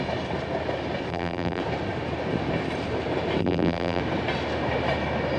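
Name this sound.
train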